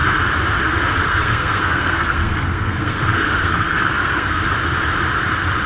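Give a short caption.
Dirt bike engine running steadily on the move, under a constant rush of wind and tyre noise on a gravel track.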